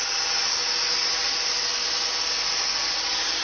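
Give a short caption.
Handheld angle grinder running continuously, its disc grinding against the top of a stainless steel railing post. The sound is steady throughout, with its pitch wavering a little.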